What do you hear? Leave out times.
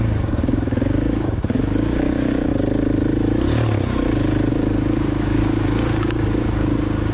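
KTM 690 Enduro R's single-cylinder engine running at a fairly steady cruise on a rough gravel track, with loose stones clattering under its new Michelin Tracker tyres.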